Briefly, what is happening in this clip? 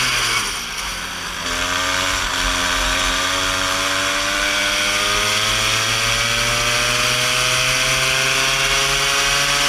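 Go-kart engine heard from onboard the kart, revving up steadily as it accelerates.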